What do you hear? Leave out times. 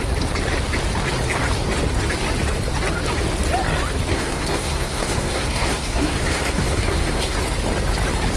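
A crowded flock of mallard ducks quacking on and off, with mute swans among them, over steady outdoor background noise.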